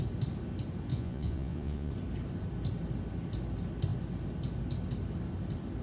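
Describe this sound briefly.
Pen tip tapping and sliding on an interactive whiteboard as a phrase is handwritten.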